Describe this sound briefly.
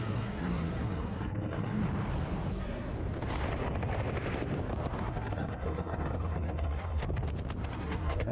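Loud, steady wind rushing over a skydiver's helmet-camera microphone.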